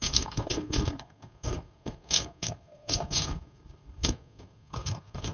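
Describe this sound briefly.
A series of short scrapes and light taps from a plastic putty scraper being handled and worked in wall putty.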